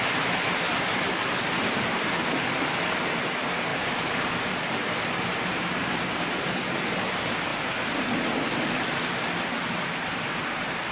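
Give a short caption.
HO-scale model freight train of two-axle goods wagons rolling along the track.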